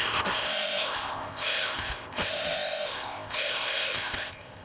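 Cordless power screwdriver running in about six short bursts, each rising and falling in pitch, as it tries to drive a small screw into a plastic part. The screw is not catching well.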